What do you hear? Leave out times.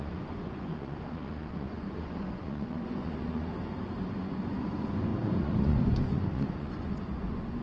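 Steady road and engine noise inside a moving car's cabin, a continuous low hum.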